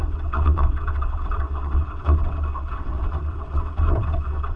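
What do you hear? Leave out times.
Nacra Infusion F18 catamaran sailing fast: water rushing and splashing along the hulls under heavy wind buffeting on the microphone.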